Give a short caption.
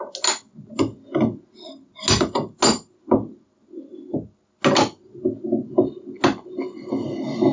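Steel parts of a small arbor press clinking and knocking: a shaft and ball bearing being set on the slotted steel press table and the ram being worked. A string of sharp metallic clicks, with short stretches of rattling scrape.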